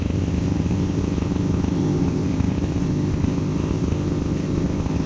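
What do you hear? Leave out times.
Honda Rubicon ATV's single-cylinder engine running close up under steady throttle as it drives through deep mud and water, its pitch holding with only small rises and dips.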